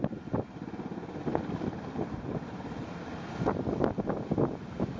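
Wind buffeting the microphone over a steady low rush of sea water churning between two ships running side by side.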